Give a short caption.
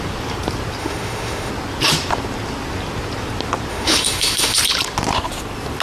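A Cairn Terrier splashing in shallow pond water as she lunges at a fish.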